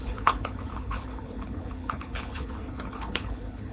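The back zipper of a Dolce Vita suede ankle bootie being worked by hand, a run of small, irregular clicks and scratches as the pull catches and slides along the teeth.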